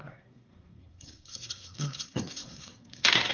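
A handful of game dice shaken in cupped hands, rattling, then thrown onto a wooden table where they clatter and scatter in a loud burst near the end.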